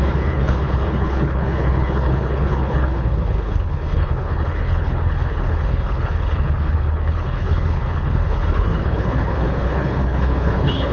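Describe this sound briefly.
Kobelco SK200 hydraulic excavator's diesel engine running steadily under load while it digs and loads soil.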